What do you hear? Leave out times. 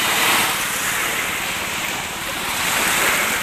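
Small waves washing in on a shallow shore.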